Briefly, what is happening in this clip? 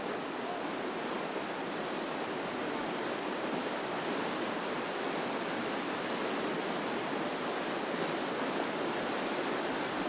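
Whitewater river rapids rushing steadily.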